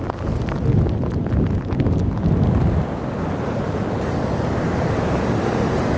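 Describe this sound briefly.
Strong wind buffeting the microphone in driving rain, with lake water washing against the shore.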